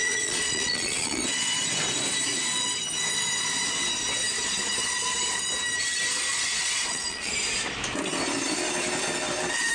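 Steel wheels of old heavyweight passenger coaches rolling slowly past, squealing against the rail with a steady high ring over the rumble of the trucks, and a single sharp knock about eight seconds in.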